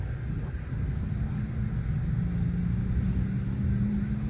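Low rumble of wind buffeting the microphone beside open water. A steady low hum joins it about a second in and holds to the end.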